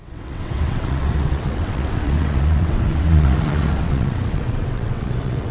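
Steady outdoor background noise, a strong low rumble under an even hiss, fading in quickly at the start.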